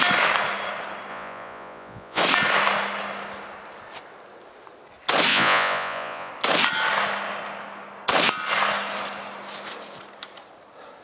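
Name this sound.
rifle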